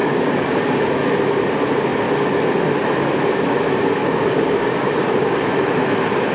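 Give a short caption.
Loco-hauled passenger coaches rolling past: a steady rumble of wheels on rail.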